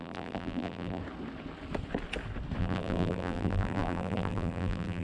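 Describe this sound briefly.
Mountain bike rolling over a rough, rocky and rooty trail: a continuous rattle of tyres and frame that grows louder.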